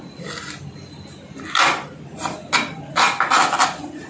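Kitchen food-prep handling while fruit is cut and added to a bowl: one loud short noise nearly two seconds in, then a cluster of short noises over the next two seconds.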